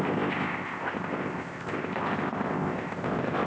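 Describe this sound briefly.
Battle sounds of gunfire and explosions: a dense, continuous din that swells and eases.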